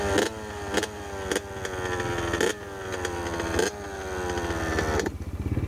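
Honda CR two-stroke dirt bike engine idling while the throttle is blipped about once a second, each rev jumping up sharply and then falling slowly back toward idle.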